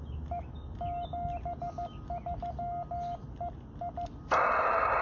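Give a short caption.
Morse code (CW) from a 47 GHz microwave amateur radio station: a single steady tone keyed on and off in dots and dashes.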